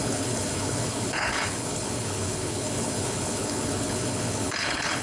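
Chopped onions, garlic and whole spices frying in oil and butter in a pot, with a steady sizzle. Twice, about a second in and again about four and a half seconds in, there is a brief clatter as ground spices are tipped in from a plate.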